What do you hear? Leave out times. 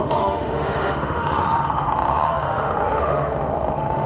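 Off-road vehicle engines: one idling close by with a steady, even pulse, while another revs with its pitch rising and falling.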